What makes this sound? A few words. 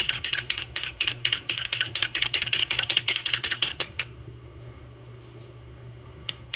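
cockatiel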